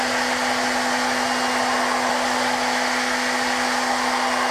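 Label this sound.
CNC milling machine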